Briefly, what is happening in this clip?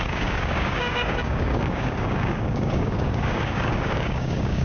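Motorcycles riding in a group: engines running under a steady, dense rush of road and wind noise.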